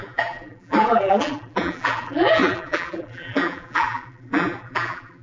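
Table tennis rally: a ping-pong ball clicking off paddles and the table in a steady back-and-forth, about two hits a second.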